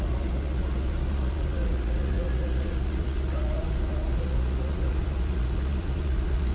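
A sailing yacht's inboard engine running steadily under way, a constant low drone. A few faint gliding high tones come and go over it near the start and about three and a half seconds in.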